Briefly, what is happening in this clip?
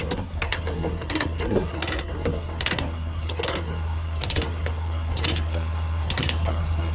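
Ratchet load binder being cranked to tighten a tie-down chain.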